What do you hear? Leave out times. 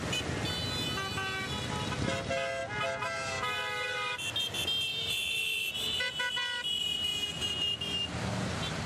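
A large convoy of motorcycles passing close by, engines running, with horns tooted again and again in short beeps, several at a time at different pitches.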